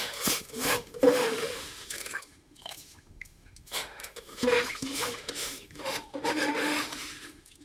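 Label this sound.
water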